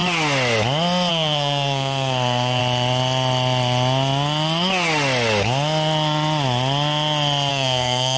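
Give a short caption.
Ported Makita 79cc two-stroke chainsaw being started: a few short bursts of running cut off by gaps.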